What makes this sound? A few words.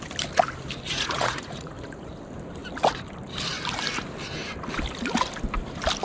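water splash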